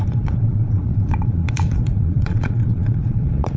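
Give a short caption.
Small plastic clicks and taps as a Mercedes FBS3 smart key's plastic shell and end cover are worked back together by hand.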